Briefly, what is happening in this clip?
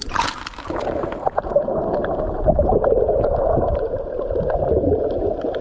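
Muffled underwater sound picked up by a submerged action camera: water moving and bubbling around the housing, with many small knocks and clicks.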